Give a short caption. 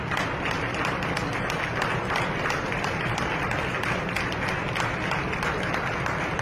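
Audience applauding and clapping, breaking out suddenly and holding steady, with many sharp individual claps standing out.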